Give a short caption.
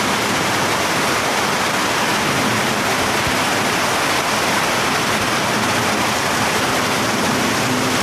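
Heavy rain with water pouring off a roof gutter in a stream onto the ground, a steady rushing hiss. The gutter is overflowing, and the owner thinks it is leaking.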